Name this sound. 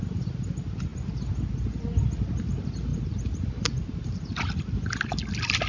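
wet mud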